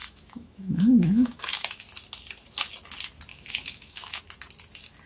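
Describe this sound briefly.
Small clear plastic bead bag crinkling and crackling as it is worked open by hand, in many quick irregular crackles.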